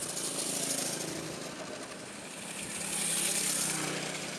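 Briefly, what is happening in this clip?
Racing go-karts passing close by, their small engines swelling and fading as each kart goes past, several times over.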